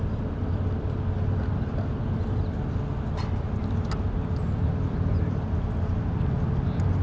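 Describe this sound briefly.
Steady outdoor background noise with a constant hum running through it.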